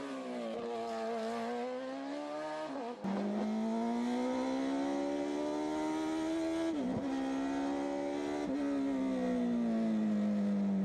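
Fiat 500 hillclimb racer powered by a Suzuki Hayabusa inline-four motorcycle engine, revving high through a hairpin. Then it is heard from onboard, accelerating uphill, with brief cuts in the engine note at gear changes about three and a half and five seconds in.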